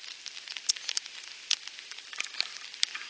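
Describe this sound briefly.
Rain falling: a steady hiss with many sharp ticks of drops striking close by.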